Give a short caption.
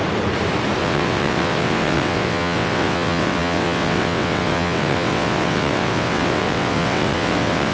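Waterfall rushing steadily as whitewater cascades and churns over rock ledges.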